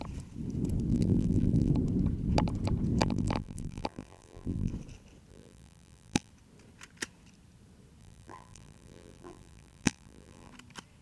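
Rustling, thudding footfalls and low buffeting on the microphone while running through dry leaves and undergrowth, for about four seconds. After that come a few sharp, single cracks a second or more apart, typical of an airsoft pistol firing.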